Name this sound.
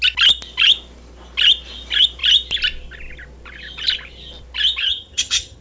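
pigeon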